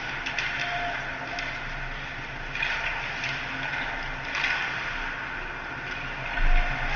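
Ice hockey rink ambience heard from the goal: skate blades hissing and scraping on the ice in swells, scattered faint clicks from sticks and puck, over a steady low hum, with one low thump near the end.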